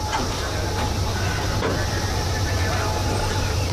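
Steady low background rumble with faint voices in the distance and a single sharp click a little under two seconds in.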